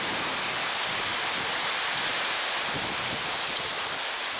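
Sea surf washing steadily against a rocky lava shoreline, with wind buffeting the microphone.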